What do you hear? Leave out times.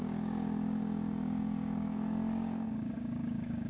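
A pack of small-engined scooters and mini bikes running and revving together, with many engine notes rising and falling over one another.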